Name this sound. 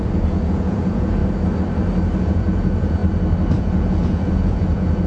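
diesel locomotive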